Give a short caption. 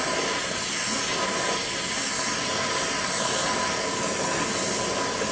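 Gas torch burning with a steady, loud hiss as it plays on steel.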